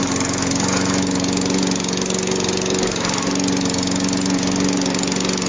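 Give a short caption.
Hyundai HYM430SPE mower's 139cc OHV four-stroke single-cylinder petrol engine running steadily with the self-propelled rear-wheel drive engaged.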